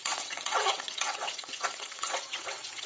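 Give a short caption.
Batter-coated bitter gourd slices deep-frying in hot oil in a metal kadhai, with a steady sizzle.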